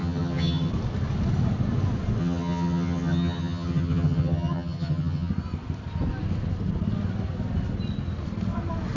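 Busy street ambience: background crowd chatter over a steady low rumble of motorcycle and traffic engines.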